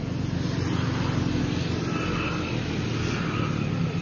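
Engine noise of a passing motor vehicle, swelling over the first second, holding, then easing off near the end.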